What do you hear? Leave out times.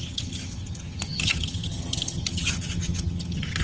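Thin clear plastic container crinkling and crackling as it is flexed, with scattered sharp clicks. Cured silicone mold peeling away from the container, making a soft tearing sound as it is demolded.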